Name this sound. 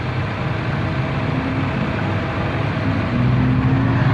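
vehicle engine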